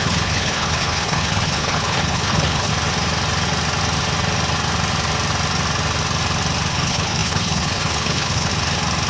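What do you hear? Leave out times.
Engine of a traditional oil-well drilling rig running steadily at an even speed.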